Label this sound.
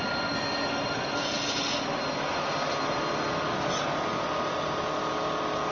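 tram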